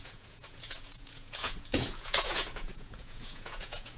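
A foil baseball-card pack wrapper being torn open and crinkled by hand: a string of short rips and rustles, busiest in the second half, with a soft knock about two seconds in.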